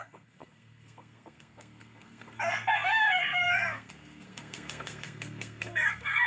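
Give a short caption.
Roosters crowing repeatedly.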